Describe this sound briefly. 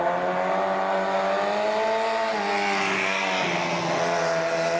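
Four-cylinder engine of a custom Honda Monkey 125 motorcycle running at high revs, its pitch rising and falling with the throttle.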